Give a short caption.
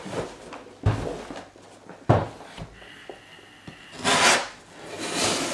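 Cardboard mailing box handled and shifted on a table: a few short knocks.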